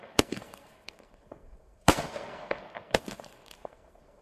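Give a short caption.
A small Pyroland King Brudi nine-shot consumer firework battery (cake) firing.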